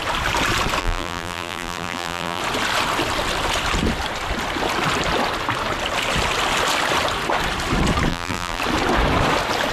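Sea waves washing, with wind buffeting the microphone and a few dull thumps about three and a half seconds in and again near the end.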